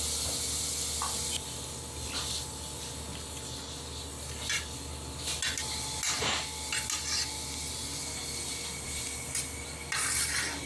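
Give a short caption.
Pastry kitchen work with metal utensils and stainless steel: a palette knife scraping and tapping as chocolate ganache is spread in a stainless steel cake frame, and sharp clinks and scraping against stainless steel mixing bowls, over a steady background hum.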